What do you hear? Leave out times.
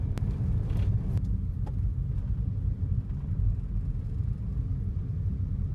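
Car engine and road noise heard from inside the cabin: a steady low rumble while creeping along in a traffic jam.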